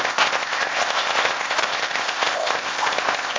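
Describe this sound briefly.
Steady rain falling on a clear plastic umbrella overhead and on wet rock, a dense even hiss of drops with scattered sharper taps.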